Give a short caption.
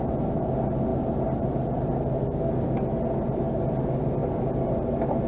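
Mercedes-Benz Actros 480's diesel engine running steadily, heard from inside the cab as a low, even hum.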